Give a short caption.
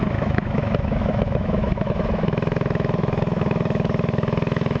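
Minibike's GX160 single-cylinder four-stroke engine running hard at speed, its pitch shifting several times.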